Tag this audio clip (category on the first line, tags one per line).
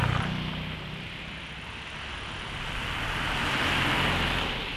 Sound effects > Vehicles
field-recording
rainy
automobile
vehicle
car
drive